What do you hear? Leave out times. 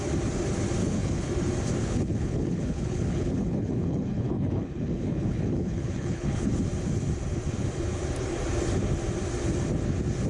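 Wind buffeting the microphone in gusts, over a steady low drone.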